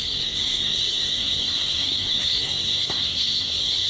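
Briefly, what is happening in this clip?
Evening chorus of tropical forest insects, cicadas and crickets, making a steady high-pitched drone with no breaks.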